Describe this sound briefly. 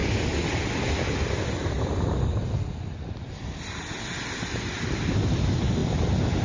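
Black Sea surf breaking and washing up a sandy beach, with wind buffeting the microphone.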